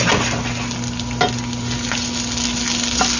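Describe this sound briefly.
Sliced onions sizzling in a stainless steel skillet while a metal spoon stirs them, with scattered clicks of the spoon against the pan.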